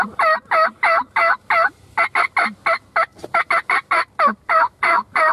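A long run of about nineteen loud turkey yelps, each note breaking from high to low. They start at about three a second, pause briefly near two seconds in, then come faster and more excitedly.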